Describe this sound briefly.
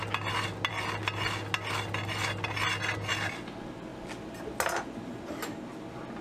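Metal icing spatula scraping and clicking against a metal cake turntable while smoothing cream frosting: long runs of rapid clicks with a metallic ring. A low steady hum starts and stops several times.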